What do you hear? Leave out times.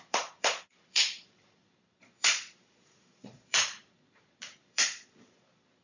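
Hand claps beating out a rhythm.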